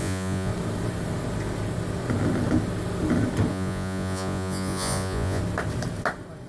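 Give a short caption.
A steady low mechanical hum with scattered clicks and knocks.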